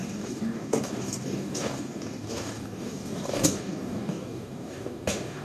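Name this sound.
footsteps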